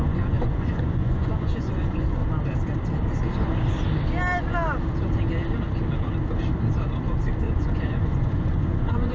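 Steady road and tyre rumble of a car cruising at motorway speed, about 100 km/h, heard inside the cabin, with a short falling, voice-like tone about four and a half seconds in.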